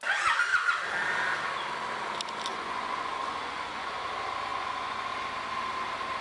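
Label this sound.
motorcycle engine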